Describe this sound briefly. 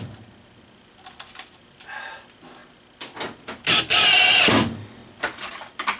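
Cordless impact drill driving screws through galvanized sheet metal flashing into wood.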